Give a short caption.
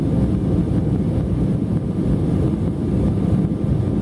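Steady cabin noise inside an Embraer E175 jetliner in flight: a low, even rush of airflow over the fuselage and the hum of its General Electric CF34 turbofans, with a faint steady tone running through it.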